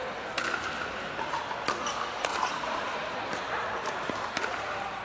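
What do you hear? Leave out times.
Pickleball rally.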